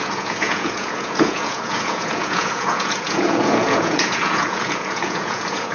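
Wooden spatula stirring a wet, hot seafood curry in a pan: the thick sauce squelches and sloshes over a steady hiss, with an occasional knock of the spatula against the pan.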